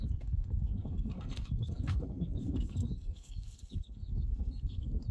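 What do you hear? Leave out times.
Chickens clucking and chirping, with scattered knocks of hollow concrete blocks being set down on stony ground and a low rumble underneath.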